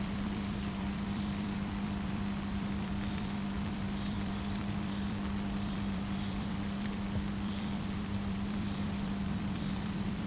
There is power line cracle sound after the rain and with some nature and other sounds like thunder, flies, birds' singing and etc...
Recorded with Zoom H2n in MS mode
Московская область, Центральный федеральный округ, Россия, 15 June 2021